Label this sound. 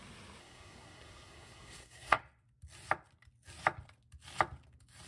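knife chopping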